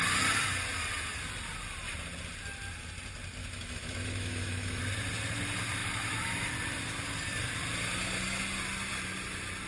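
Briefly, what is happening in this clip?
ATV (quad bike) engine running at low street speed, heard from the rider's helmet, its pitch stepping up and down with the throttle. Another quad's engine can be heard close ahead.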